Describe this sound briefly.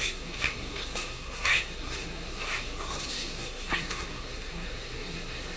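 A spoon scraping pounded spices out of a stone mortar, in a few short, irregular scrapes and taps, over a steady low hum.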